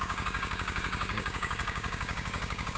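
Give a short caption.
Engine running steadily and noisily with a rapid, even chugging beat.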